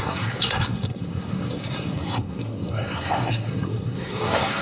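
Small waves lapping onto a pebble shore, coming in as soft washes about a second apart.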